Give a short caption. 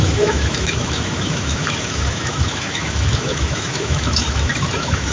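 Steady pattering and trickling of falling water, with scattered small drips, around a parakeet bathing outdoors.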